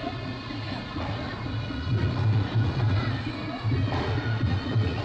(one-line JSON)
{"title": "New Taipei City Government, Taiwan - Walking in the City Hall lobby", "date": "2015-09-20 11:07:00", "description": "Walking in the City Hall lobby", "latitude": "25.01", "longitude": "121.47", "altitude": "22", "timezone": "Asia/Taipei"}